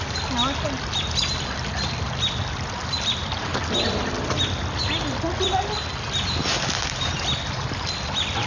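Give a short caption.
Shallow rocky creek water trickling steadily over stones, with frequent short high chirps repeating throughout.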